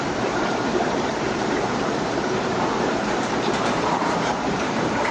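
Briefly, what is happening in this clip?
Aquarium filtration in a fish room: a steady rush of running and bubbling water from the tank filters and air-driven sponge filters.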